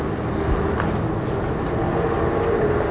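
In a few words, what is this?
background noise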